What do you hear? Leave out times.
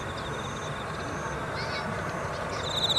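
Insects trilling steadily.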